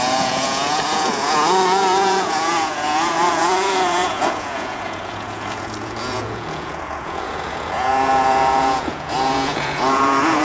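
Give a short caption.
Small two-stroke engine of a radio-controlled monster truck revving up and down again and again as it is driven.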